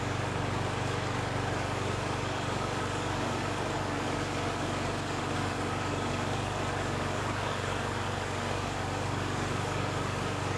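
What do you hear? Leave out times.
McCulloch riding lawn mower's engine running steadily and evenly just after starting, a sound the owner calls flawless.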